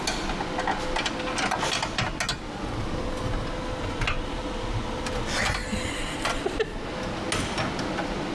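Scattered clicks and knocks of hand tools and parts on metal during work under an old car's dashboard, several close together at first and then single ones a second or so apart, over a steady hum.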